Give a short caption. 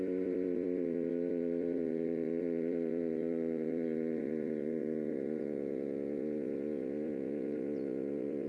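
Sentry 3V8 electromechanical outdoor warning siren winding down, its tone sliding slowly and steadily lower in pitch as it grows fainter.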